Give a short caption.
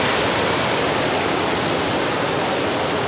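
Loud, steady rush of water from Dhuandhar Falls, where the Narmada River plunges in forceful flow.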